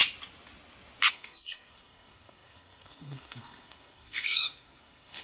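White-rumped shama calling: two short harsh calls and a quick twisting whistled note in the first two seconds, then a wavering call near the end.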